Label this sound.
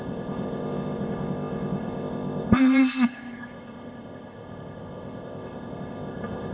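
beep test signal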